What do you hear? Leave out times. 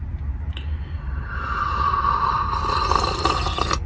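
A person sipping a drink from a tumbler.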